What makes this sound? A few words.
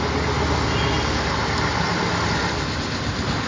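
background noise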